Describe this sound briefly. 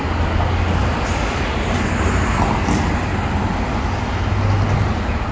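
Steady low rumble of road traffic and idling vehicles along an airport terminal's departure curb, with faint voices in the background.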